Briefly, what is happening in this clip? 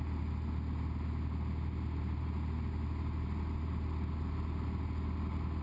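Cessna 172's piston engine and propeller running steadily in flight, a constant low drone heard from inside the cabin.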